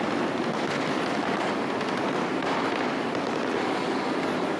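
Room ambience of a large restaurant dining hall: a steady background hiss with scattered sharp clicks, the loudest about two and a half seconds in.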